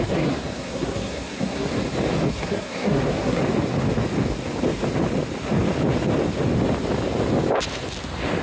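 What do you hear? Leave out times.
Ægissíðufoss waterfall on the Ytri-Rangá river, white water rushing steadily over rock ledges, with wind buffeting the microphone in uneven gusts.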